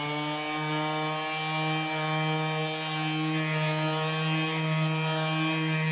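Random orbital sander with a 1500-grit disc dry sanding a soft Plexiglass window: a steady, high motor whine that holds its pitch, then winds down with falling pitch near the end as the sander is switched off.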